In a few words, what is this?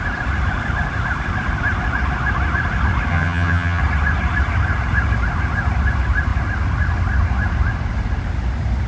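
tram wheels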